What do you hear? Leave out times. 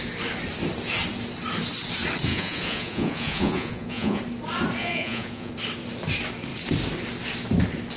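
A pit bull growling and breathing hard through its nose as it tugs on a broom head, with irregular scuffs and knocks of the broom and paws on a wood floor.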